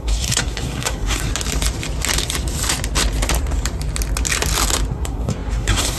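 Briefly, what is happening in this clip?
Paper cards and a clear plastic sleeve rustling and crinkling as they are handled, in irregular bursts, with short tearing sounds of adhesive being peeled and a few light taps.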